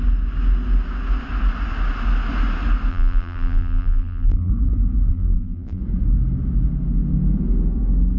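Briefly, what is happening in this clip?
A car's engine revving up and falling back again and again as it is driven hard through tight turns, heard from inside the cabin over a heavy low rumble and road noise. A few brief clicks are heard along the way.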